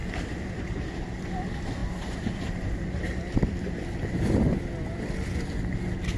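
A boat engine runs steadily with a low drone over choppy river water, while wind buffets the microphone. There is one sharp knock about halfway through.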